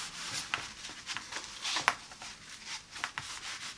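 Hands rubbing and smoothing across the pile of a woven area rug: a steady scratchy brushing, with a few sharper scrapes, the loudest about halfway through.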